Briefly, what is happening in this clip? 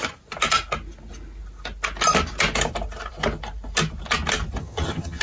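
Irregular clicks, knocks and light rattles of a plastic air filter housing and metal parts being handled and pushed onto the carburettor studs of a Honda GCV mower engine.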